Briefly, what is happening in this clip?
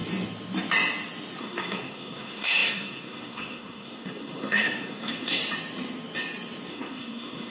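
Metal-on-metal clinks and taps as a valve spring compressor is positioned and worked on a finned aluminium motorcycle cylinder head: about six sharp, irregularly spaced clinks.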